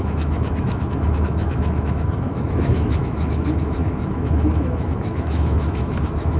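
Small knife blade lightly scraping the bared wood of a rose branch, rubbing off the thin layer of bark left after the bark ring was stripped for air layering.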